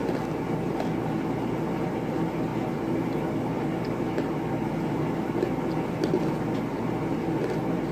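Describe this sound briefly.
A person quietly chewing pizza with occasional small mouth clicks, over a steady low background hum.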